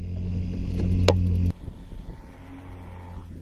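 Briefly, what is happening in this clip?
Outboard motor on a small fishing boat running steadily at trolling speed, a low even hum.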